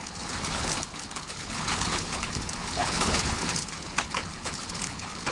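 Hail falling in a storm: a steady hiss with many irregular, sharp clicks of hailstones striking the concrete sidewalk, driveway and lawn.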